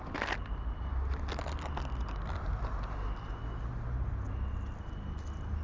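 A hand rummaging through a handbag: the things inside rustle, scrape and click in a string of short irregular sounds over a low steady hum.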